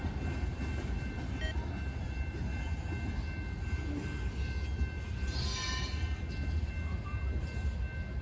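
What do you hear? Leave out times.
Freight train of boxcars and tank cars rolling steadily past a grade crossing: a continuous low rumble of wheels on rail, with the crossing signal's bell ringing on a steady high tone throughout.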